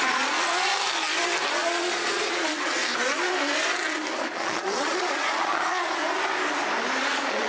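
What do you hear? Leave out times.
Drift cars sliding with tyres squealing, their engines revving up and down over and over as the drivers work the throttle through the slides.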